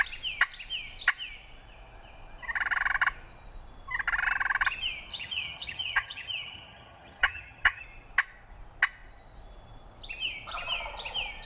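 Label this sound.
wild turkey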